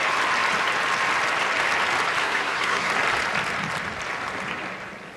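Arena crowd applauding, fading away over the last second or two.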